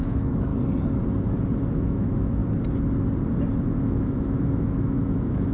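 Airbus A330-200 cabin noise in cruise: a steady low rush of airflow and engines with a constant hum. A faint tick sounds about two and a half seconds in.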